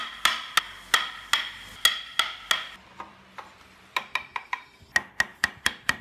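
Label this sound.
mallet and chisel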